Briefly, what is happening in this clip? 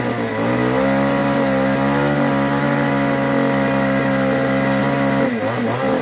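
Two-stroke gasoline chainsaw running.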